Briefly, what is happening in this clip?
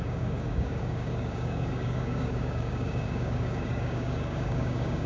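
Compact diesel tractor's engine running steadily as the tractor drives slowly closer, growing gradually louder.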